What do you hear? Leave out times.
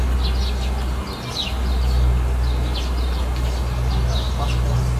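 Small birds twittering: many short, quick high chirps, over a steady low rumble.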